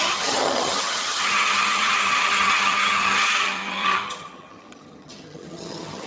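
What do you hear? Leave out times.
Hand-spun bicycle rear wheel and chain drive whirring and ticking as the pedal is cranked.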